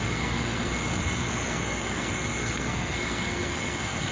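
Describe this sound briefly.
Steady rumbling vehicle noise of a car in motion, with a faint steady high whine above it.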